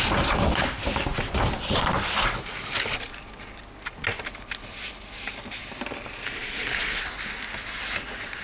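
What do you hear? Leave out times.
Desk handling noises close to the microphone: irregular clicks, rustling and scraping in clusters.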